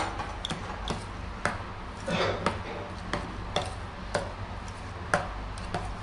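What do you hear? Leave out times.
Cooked rice being mixed by hand with tamarind paste in a stainless steel pot: irregular small clicks and taps against the metal.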